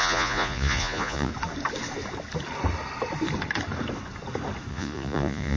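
Water splashing as a hooked shark thrashes at the surface beside the boat, loudest at the very start, then a lower wash of water with scattered short knocks.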